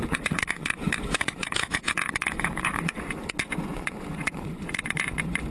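Wheeled gravity luge cart rolling fast down a paved track: a continuous rumble of the wheels on the surface, thick with irregular rattles and sharp clicks and knocks.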